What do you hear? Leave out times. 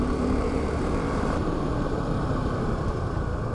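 Suzuki V-Strom 250 motorcycle engine running under a rider in hairpin bends. Its pitch climbs several times as the throttle opens and drops sharply at gear changes and when the throttle is closed, over a steady low rumble.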